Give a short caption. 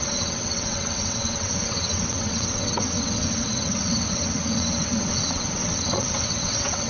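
Steady, high-pitched trilling of crickets.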